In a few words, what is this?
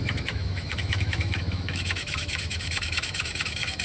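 engine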